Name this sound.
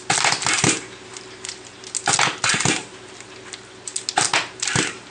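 squeeze bottle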